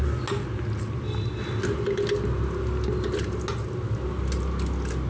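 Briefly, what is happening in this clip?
Chopped ripe mango pieces tipped from a steel bowl into a plastic mixer-grinder jar: soft wet plops and squishes as the chunks drop and slide in, with scattered light clicks.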